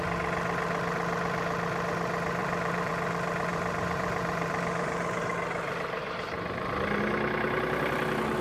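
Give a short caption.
A John Deere compact tractor's diesel engine running steadily.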